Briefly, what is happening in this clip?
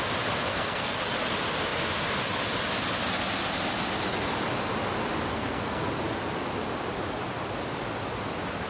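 Waterfall pouring over rock ledges into a pool: a steady rushing hiss.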